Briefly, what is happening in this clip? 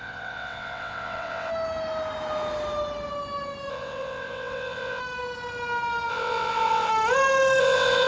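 Fire engine siren responding to a call.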